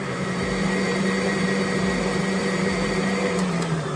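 Stand mixer motor running with its wire whisk beating egg-and-sugar sponge batter: a steady hum with a higher whine. Near the end the motor winds down as it is switched off.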